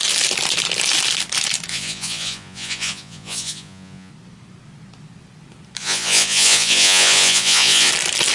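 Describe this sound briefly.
Thin plastic food and product wrapping crinkling as it is handled, in several bursts.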